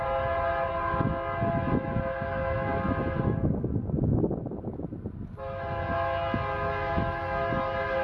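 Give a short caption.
Multi-note air horn of a GE diesel freight locomotive blowing three long blasts over its engine rumble.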